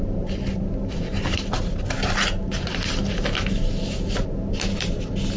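Irregular bursts of rustling with a few light clicks, over a steady low hum.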